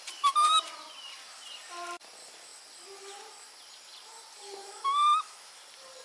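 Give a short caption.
Birds calling outdoors.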